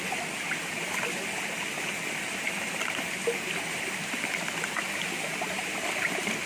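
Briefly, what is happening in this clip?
Shallow stream running over rocks with a steady trickling rush. Short splashes and knocks come here and there as meat is cut and rinsed in the water.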